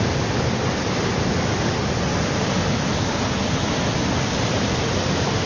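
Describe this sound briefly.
Radovna River whitewater rushing over rocky cascades in a narrow gorge: a loud, steady rush of water.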